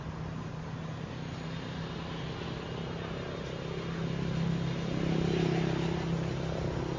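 Low steady hum of a motor vehicle engine running. It swells louder about halfway through and eases off again near the end.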